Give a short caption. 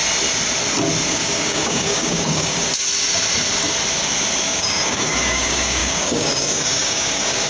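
Full-auto rotary plastic-rubber sole injection moulding machine running in its automatic cycle: a steady loud mechanical hiss and hum.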